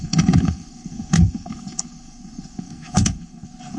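Hard plastic clicks as a Tekonsha P3 brake controller is pushed onto its plastic mounting bracket: a sharp click about a second in, a faint tick, then a second sharp double click near the three-second mark. Light handling noise comes just before.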